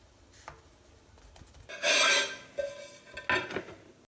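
Kitchenware being handled: a short scrape about two seconds in, then a sharp knock as a ceramic plate is set down on the counter.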